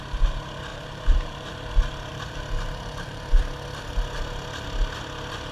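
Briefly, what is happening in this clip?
Boston Dynamics LS3 robotic mule's engine and hydraulics running close by.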